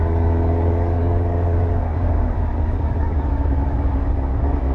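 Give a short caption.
2002 Suzuki GSX-R1000 K2's inline-four engine running under way, its pitch rising and falling gently several times with the throttle, over a steady low rumble.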